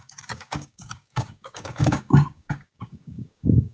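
Typing on a computer keyboard: faint, irregular key clicks with short pauses, picked up through a video-call microphone.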